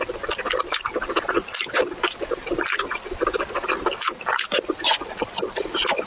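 Wet chewing and lip smacking of a person eating, with many quick irregular clicks from the mouth.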